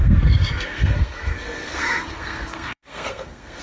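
A few distant bird calls over a low rumble in the first second; the sound drops out briefly about three seconds in.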